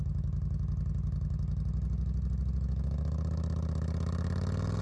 The Circuit Office, Oliver's Mount, Olivers Mount, Scarborough, UK - a lap of oliver's mount ...
a lap of oliver's mount ... on a yamaha xvs 950 evening star ... go pro mounted on sissy bar ... re-recorded from mp4 track ...